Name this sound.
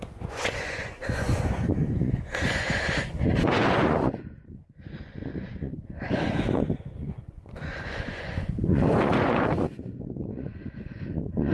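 breathing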